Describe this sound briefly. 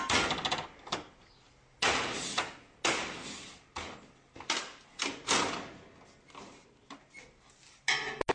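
Clatter of the plastic-and-metal top cover of an Océ PlotWave 300 wide-format scanner being handled, lifted and shut: repeated irregular knocks and rattles.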